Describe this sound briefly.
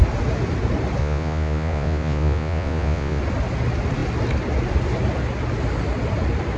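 Steady rushing of churning tailwater below a dam, with wind rumbling on the microphone.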